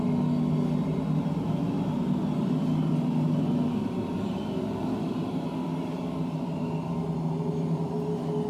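A low, steady drone of several held tones that swell and fade slowly.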